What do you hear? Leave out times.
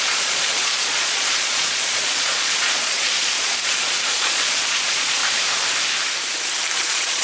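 Steady hiss and patter of falling water: rain, and a thin waterfall pouring off a rock ledge and splashing below.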